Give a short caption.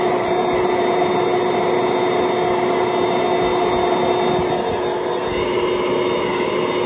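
Electric air pump running steadily as it inflates an Intex Dura-Beam airbed.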